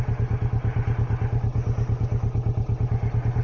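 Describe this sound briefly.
Kawasaki Vulcan S's 649 cc parallel-twin engine running at low, steady revs with an even pulse as the bike is ridden slowly, with a few faint knocks.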